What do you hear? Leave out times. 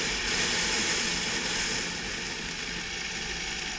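Racing kart running at speed, its engine and drive heard as a steady, noisy sound from a camera mounted on the kart.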